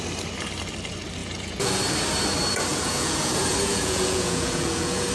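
Steady low background hum and hiss of a room, which steps up abruptly about one and a half seconds in, with a single sharp click about a second later.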